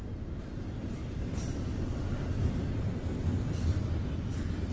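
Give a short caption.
Double-stack intermodal container cars rolling past on the rails: a steady low rumble of steel wheels with occasional clacks and a few brief, faint wheel squeals.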